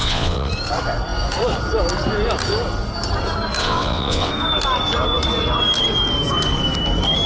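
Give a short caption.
Outdoor crowd ambience: faint scattered chatter over a low rumble, with frequent small clicks. A thin high whine runs through it, drifting slowly down in pitch and back up.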